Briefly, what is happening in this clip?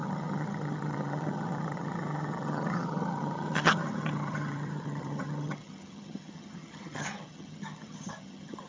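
Savannah cat growling over a piece of raw pork it is eating.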